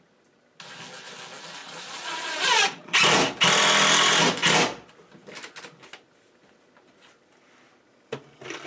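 Cordless drill driving a screw into a wooden wall to fasten a PVC conduit strap. The motor spins up about half a second in, rising in pitch, pauses briefly, then runs on at its loudest before stopping about four and a half seconds in. A short knock comes near the end.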